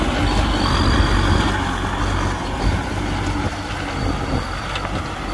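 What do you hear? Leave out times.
Kubota tractor's diesel engine running steadily under load while plowing a wet paddy field.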